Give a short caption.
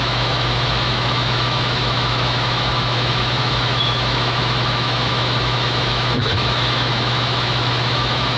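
Steady hiss with a low hum from the recording's own noise floor.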